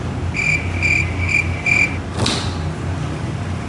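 Four short, evenly spaced high-pitched beeps, then a sharp click about two and a half seconds in as a refrigerator door is pulled open, over a steady low hum.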